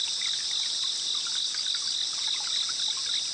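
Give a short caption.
Water trickling and running in a small forest stream, with a steady chorus of insects pulsing rapidly at a high pitch above it.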